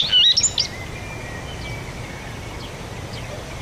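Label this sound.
bird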